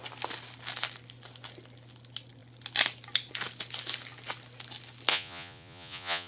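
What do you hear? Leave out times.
Packing material being crinkled and torn open by hand to free a drink can: irregular crackles and short rustles with brief pauses, over a steady low hum.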